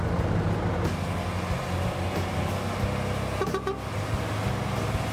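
Diesel engine of a log truck loaded with tree trunks, running as the truck drives past, with a short horn toot about three and a half seconds in.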